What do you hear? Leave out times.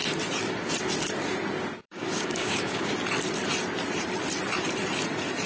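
Stone pestle grinding sambal of fried peanuts, chili and palm sugar in a clay mortar (ulekan and cobek): a steady scraping rub with scattered small clicks and knocks.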